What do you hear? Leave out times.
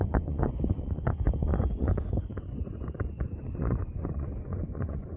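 Heavy wind buffeting the microphone.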